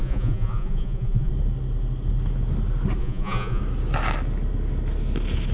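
Off-road vehicle's engine running at low speed, a steady low rumble heard from inside the cabin while driving through mud, with a few brief scrapes around the middle.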